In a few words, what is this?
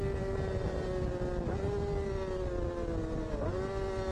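engine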